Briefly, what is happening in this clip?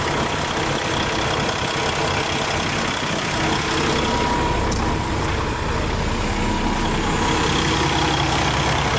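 Diesel engine of a 2015 Kenworth T680 semi truck idling steadily, with a steady whine over the idle.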